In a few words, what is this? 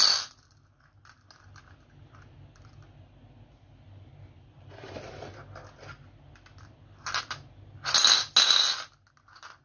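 marble run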